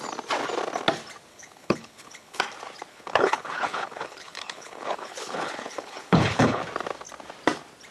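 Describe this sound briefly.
Scattered knocks and thunks of gear being handled and packed into a wooden cargo box on a freight sled, mixed with footsteps in packed snow.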